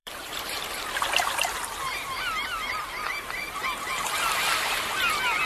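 A flock of birds calling over and over, many short calls overlapping, over a steady hiss of surf.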